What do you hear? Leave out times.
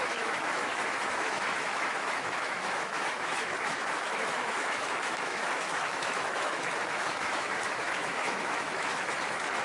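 Sustained applause from a large hall full of delegates clapping, a dense, steady ovation that neither swells nor fades.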